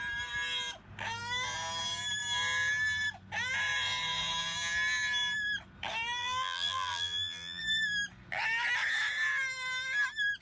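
Pot-bellied pig squealing as it is held and handled: about six long, high-pitched squeals in a row, each one to two seconds long with short breaks between.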